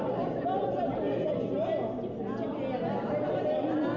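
Lively chatter of a group of people, mostly women, many voices talking over one another at once so that no single speaker stands out.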